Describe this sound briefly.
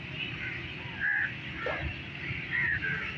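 Birds calling: many short calls, scattered and overlapping.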